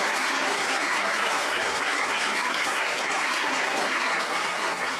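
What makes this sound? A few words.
applause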